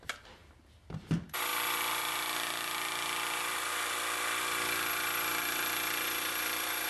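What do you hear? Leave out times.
Corded jigsaw cutting plywood.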